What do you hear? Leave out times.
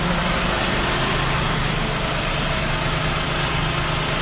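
Perodua Kelisa's small three-cylinder engine idling steadily with a constant low hum, running with the air-conditioning compressor engaged while refrigerant is charged into the system.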